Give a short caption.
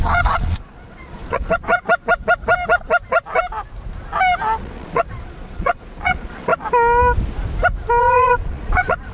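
Hand-blown goose call.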